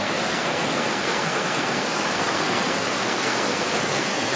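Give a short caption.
Mountain river rushing over rocks in white-water rapids: a steady, even roar of running water.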